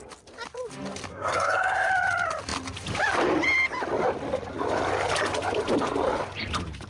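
A large dog snarling and growling in a fight, mixed with squealing cries. A drawn-out cry rises and falls about one and a half seconds in, and shorter yelps follow.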